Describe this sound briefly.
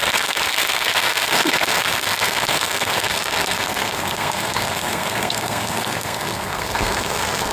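Chicken, vegetables and chopped tomatoes sizzling in a pan over a campfire: a steady hiss full of fine crackles.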